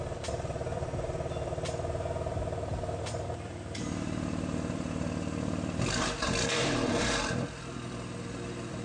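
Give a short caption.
BMW M2 Competition's twin-turbo straight-six running through an aftermarket OPF lightweight valved exhaust with HJS downpipe.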